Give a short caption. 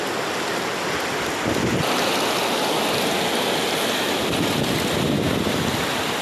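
Fast, swollen river rushing steadily over rocks.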